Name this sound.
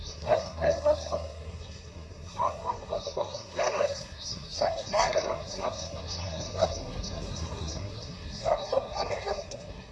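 animal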